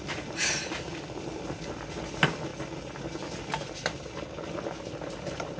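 Large stainless steel pot of water at a rolling boil on the stove, bubbling steadily. A sharp click comes about two and a half seconds in, with a few lighter knocks around it.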